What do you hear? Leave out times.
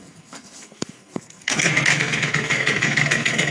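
A series of light clicks and taps.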